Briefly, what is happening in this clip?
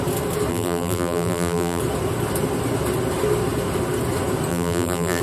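Motor-driven malt mill running steadily, crushing the grain as it feeds down from the hopper: an even, continuous grinding drone.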